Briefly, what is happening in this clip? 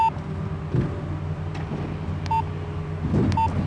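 Nokia mobile phone keypad beeping as a text message is typed: short single beeps at uneven intervals, over a steady low hum.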